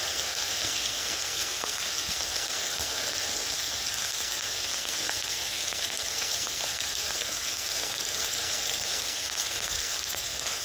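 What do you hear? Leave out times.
Steady rain falling on leaves: a constant hiss with scattered louder drops ticking close by.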